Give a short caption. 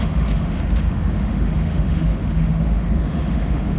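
Steady low rumble of a car's interior with the engine running.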